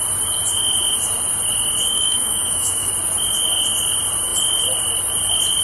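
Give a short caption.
Night chorus of crickets: a steady pulsing chirp under a constant high-pitched insect hiss.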